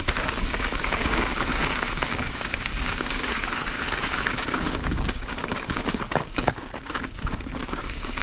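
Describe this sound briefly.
Mountain bike riding over rocky singletrack: a steady rumble of tyres on dirt and stone, with frequent sharp rattles and knocks from the bike over rocks.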